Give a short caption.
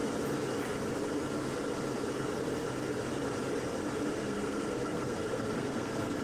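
Electric glass kettle heating water toward the boil: a steady noise with a faint high tone running through it.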